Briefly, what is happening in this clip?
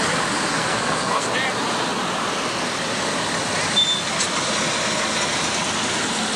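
Parade street sound picked up by a camcorder microphone: slow vehicles rolling past, with indistinct voices of onlookers.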